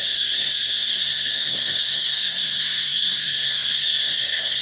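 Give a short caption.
A steady, high-pitched insect chorus that carries on without a break.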